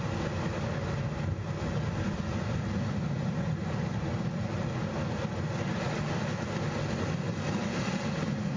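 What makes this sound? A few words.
ocean waves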